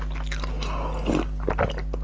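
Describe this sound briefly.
Close-miked eating: biting and chewing sweet sticky rice, with many small crunches and wet mouth clicks and smacks.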